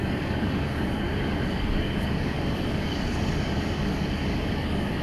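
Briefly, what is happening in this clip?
Hair-cutting scissors snipping in two quick runs of light, crisp clicks over a steady background hum.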